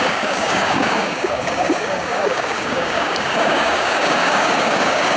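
Shallow seawater sloshing and splashing as a group of people wade through it, over a steady wash of gentle surf that grows a little louder about four and a half seconds in.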